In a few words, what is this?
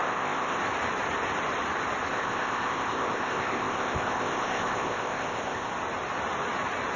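rain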